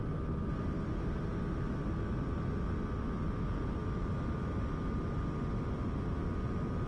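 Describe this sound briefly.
Yamaha R15 V3's single-cylinder engine running at steady high speed, about 120 km/h, under a heavy rush of wind on the rider-mounted microphone.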